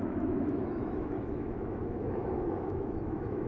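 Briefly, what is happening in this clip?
Jet noise from a formation of nine Canadair CT-114 Tutor jet trainers, each with a single J85 turbojet, passing overhead.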